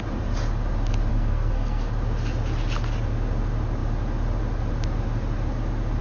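Steady low rumble inside the cabin of a 2019 Honda Ridgeline, with a few faint clicks; the rumble grows a little louder about half a second in.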